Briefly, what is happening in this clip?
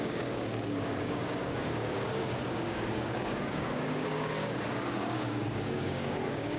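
Several dirt-track street stock race cars' engines running together, loud and continuous, their overlapping pitches rising and falling as the cars go around the track.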